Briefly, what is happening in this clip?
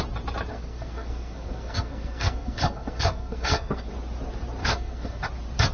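Raw purple Jayoung potato being pushed down a plastic julienne slicer's blade, shredding into a stainless steel bowl.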